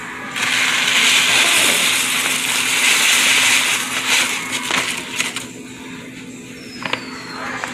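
Dry rice-and-pasta mix poured from a crinkly plastic pouch into a pot: a rustling hiss of grains and crackling of the pouch, starting about half a second in and lasting about five seconds, with a few sharp crackles near the end of the pour.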